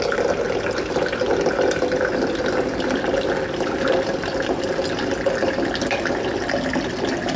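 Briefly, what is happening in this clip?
A thin, steady stream of aqueous indigo carmine solution poured from a height into a tall glass beaker, splashing continuously into the liquid already in it.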